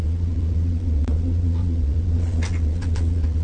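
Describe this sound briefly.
Small clicks and rustles of hands twisting bare wire ends together and handling a small Bluetooth module circuit board, scattered over a steady low hum.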